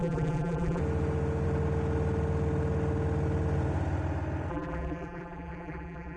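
Steady hum of running ship's engine-room machinery, a low drone with a steady whine over it; the whine cuts off about three and a half seconds in and the hum becomes quieter.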